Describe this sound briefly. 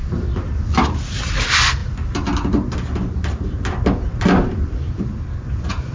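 Scattered clicks and light knocks of a plastic bug shield being fitted along the front edge of a raised 2016 Toyota Tacoma hood.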